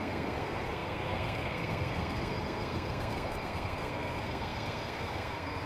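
Eurofighter EF.2000 jets' EJ200 turbofan engines running at the runway threshold: a steady rumble with a faint high whine over it.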